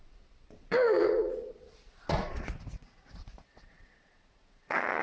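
A Kinder egg plastic capsule filled with baking powder and vinegar bursting open with a bang as the gas from the reaction builds pressure inside. There are several sudden knocks and pops, the loudest near the end.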